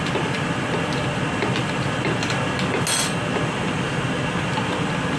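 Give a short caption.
A spatula stirring flan powder into a little milk in a glass bowl.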